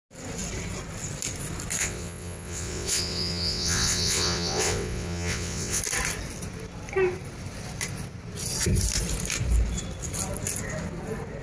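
Fresh amaranth leaves and stems being handled and plucked by hand, giving a string of sharp snaps and rustles at irregular intervals, with a duller thump about eight and a half seconds in.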